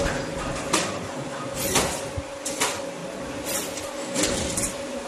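Automatic CNC flat wire forming machine at work: a steady hum with a sharp clack about once a second as the bending head turns and strikes the flat steel strip. Short bursts of hiss come between the clacks.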